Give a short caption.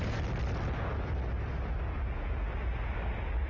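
Explosive rock blast on a mountainside.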